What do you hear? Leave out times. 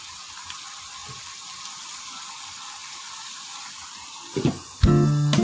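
Sliced bottle gourd and carrots sizzling steadily in a wok, as an even hiss.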